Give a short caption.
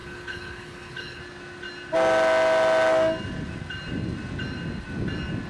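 Ultra-low-emissions diesel genset switcher locomotive rolling slowly past, its engines running and wheels rumbling on the rail.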